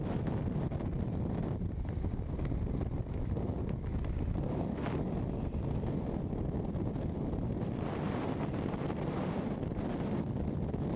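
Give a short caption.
Loud, steady wind rush buffeting a wrist-mounted GoPro camera's microphone during a fast cable-controlled vertical drop from a tower.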